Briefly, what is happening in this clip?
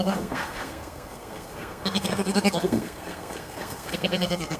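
Goat bleating repeatedly.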